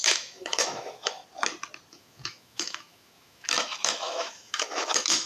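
Sharp, irregular clicks and clacks of a fingerboard's deck and trucks tapping and landing on a wooden desk and a homemade ledge.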